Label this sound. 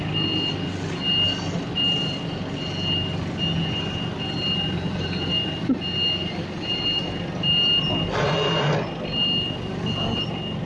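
forklift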